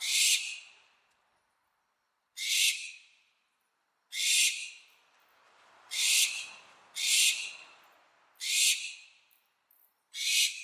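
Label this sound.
owl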